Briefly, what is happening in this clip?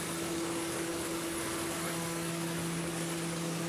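Cummins GTA19-G2 natural gas engine, a turbocharged 19-litre inline six, running steadily in a 350 kW generator set. It is a loud, even running noise with a low hum that fades in and out.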